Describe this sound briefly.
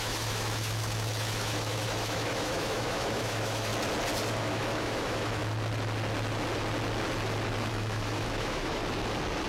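Loud steady rush of wind and road noise inside a coach cab at motorway speed.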